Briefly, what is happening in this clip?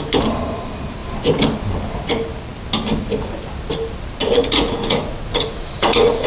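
Adjustable wrench clicking and scraping against the engine's oil drain plug as it is fitted and turned.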